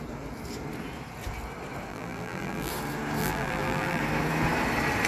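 A passing road vehicle, its engine and tyre noise growing steadily louder through the second half.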